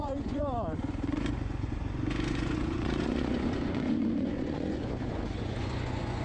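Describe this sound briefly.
Kawasaki 450 single-cylinder four-stroke dirt bike engine running under a rider off-road, heard over steady wind noise.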